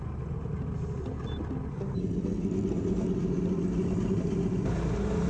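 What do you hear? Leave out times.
Bass boat's outboard motor running.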